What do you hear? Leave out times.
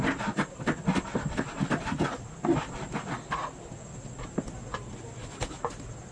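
Irregular knocks and clicks of utensils at cooking work.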